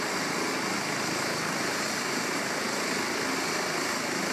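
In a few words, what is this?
helicopter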